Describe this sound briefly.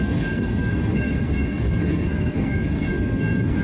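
A train rolling past at a level crossing: a steady rumble with wheels clattering over the rail joints. Steady high ringing tones from the crossing's warning bell run alongside.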